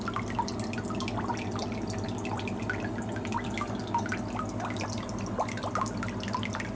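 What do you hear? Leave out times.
Water dripping and trickling into a fish-rearing tank, with many small, irregular splashes over a steady low hum of running equipment.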